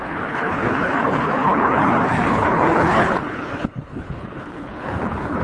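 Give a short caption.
A van driving on a snowy road close by.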